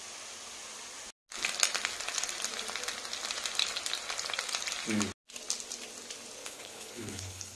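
Potato bites deep-frying in hot oil: sizzling with dense crackling and popping. It begins as a faint hiss, turns loud and crackly about a second in after a cut, and is quieter again from about five seconds in.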